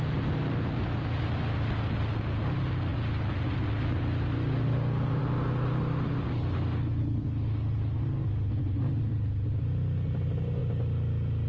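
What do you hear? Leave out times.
Motorcycle engine running under way, heard from the rider's seat.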